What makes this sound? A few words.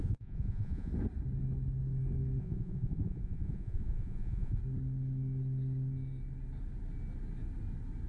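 ship horn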